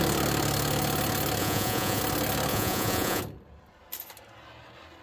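Cordless impact wrench hammering on a box-mounting bolt nut under a truck for about three and a half seconds, then stopping suddenly. Afterwards a much quieter steady hiss, the flame of an oxy-acetylene cutting torch.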